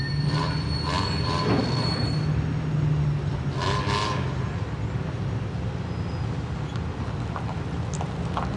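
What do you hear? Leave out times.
Norfolk Southern maintenance-of-way work train of camp cars and equipment cars rolling through, a steady low rumble with steel wheels squealing on the rail.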